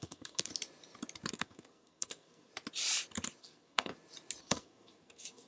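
Typing on a computer keyboard: an irregular run of key clicks as a line of code is entered and the script is run. There is a brief, louder hiss about halfway through.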